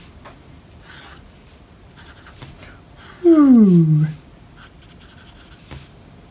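Felt-tip marker drawn across paper in short strokes, a faint scratching. About three and a half seconds in, a brief hum from a woman's voice falls in pitch.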